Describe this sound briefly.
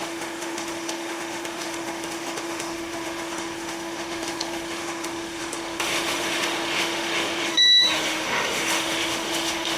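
Butter melting and sizzling in a ceramic frying pan as a wooden spatula stirs it, with light scraping and ticks of the spatula on the pan, over a steady low hum.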